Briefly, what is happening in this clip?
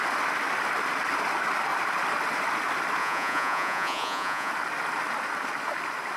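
Flowing stream ambience.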